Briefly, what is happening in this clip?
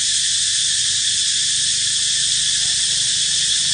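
A chorus of cicadas calling, a loud, steady, high buzz that holds without a break, over a low rumble.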